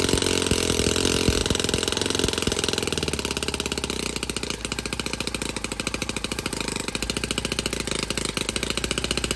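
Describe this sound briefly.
A few small clicks.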